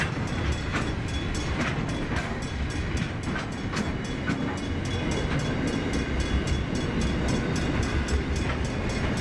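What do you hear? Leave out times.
Container wagons of a long freight train rolling past: a steady rumble of wheels on rail, with frequent sharp clacks as the wheels cross rail joints.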